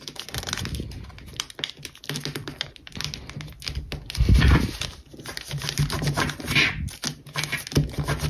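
Metallic foil origami paper crinkling and crackling as it is folded and creased by hand, in irregular small crackles and clicks, with a louder rustle about four and a half seconds in.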